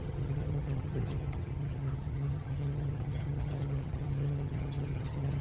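Neoplan Tourliner coach's diesel engine and road noise, a steady low rumble heard from inside the cabin.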